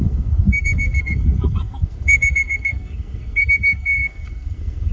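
Common kestrel calling in three quick bursts of short, sharp repeated notes, five or six to a burst, over a steady low rumble of wind on the microphone.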